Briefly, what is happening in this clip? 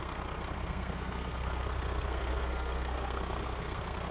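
The diesel engine of a 1995 Ford L8000 truck idling steadily.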